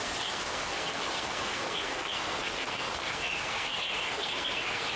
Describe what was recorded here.
Stream flow sound, Birds singing, Zoom H2n MS+XY